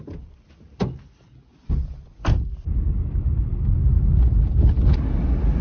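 Car door latch clicks, then a sharp slam a moment later as the door is shut. This is followed by a loud, steady, low rumble of the car driving, heard from inside the cabin.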